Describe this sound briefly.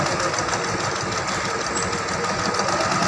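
Juki Liza 20Z electric sewing machine running steadily, sewing a straight stitch under foot-pedal control.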